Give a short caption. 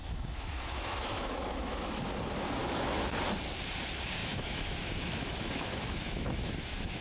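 Passenger train passing at speed under the bridge.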